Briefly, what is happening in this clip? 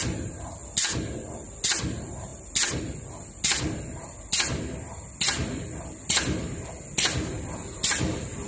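Popcorn-bag aluminium foil mounting machine running.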